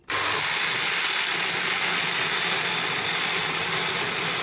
Sound effects > Objects / House appliances
Máy Xay Sinh Tố - Blender
Blender sound. Record use iPad 2, 2025.08.04 11:05